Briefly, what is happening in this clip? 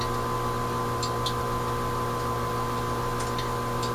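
Steady electrical hum.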